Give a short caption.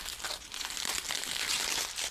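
Pre-crinkled aluminium foil crumpled and kneaded in the hands: a dense, continuous crackle of fine clicks, a Foley stand-in for a crackling fire.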